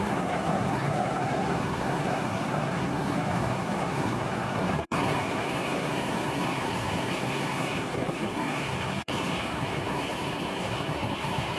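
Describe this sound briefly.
A vehicle engine running steadily as it travels along, with wind buffeting the microphone more strongly in the later part.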